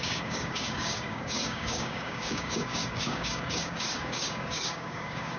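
Flat paintbrush stroking black chalk paint onto a canvas board: a faint, soft scratch with each stroke, about three strokes a second, stopping about four and a half seconds in.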